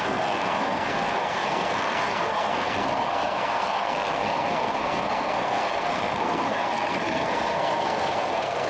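Junkers Ju 52/3m's three radial engines at takeoff power during the takeoff roll and lift-off, a loud steady drone.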